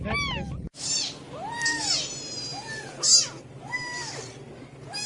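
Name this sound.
kitten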